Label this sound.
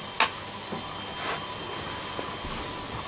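switch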